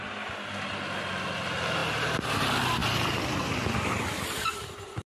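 Scooters, a Suzuki Access 125 and a Honda Activa 125, running hard as they race up and pass close by. The engine noise builds to its loudest about two and a half seconds in, then cuts off suddenly about five seconds in.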